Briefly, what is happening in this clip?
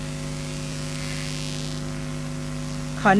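Steady electrical mains hum, several even tones held without change, picked up through the microphone and sound system.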